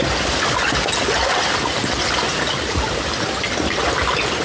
lake Ekoln is full of tiny ice shards, chiming and jingling as they are being washed out on the beach.
recorded with Zoom H2n set directly on a rock, 2CH, windscreen. postprocessed with slight highpass at 80 Hz.
Svealand, Sverige, 9 February, 10:32